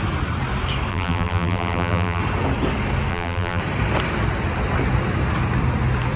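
Steady low hum of a running vehicle engine under a rough, rumbling outdoor noise, with a few faint ticks.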